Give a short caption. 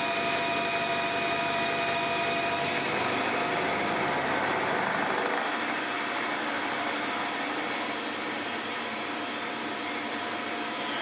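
Converted Abene VHF-3 milling machine face-milling a metal block with a round-insert carbide face mill at 720 rpm, 2.5 mm deep: a steady cutting sound with several high ringing tones.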